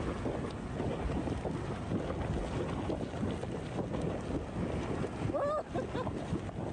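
Strong wind buffeting the microphone in a steady low rumble, with a short vocal exclamation about five and a half seconds in.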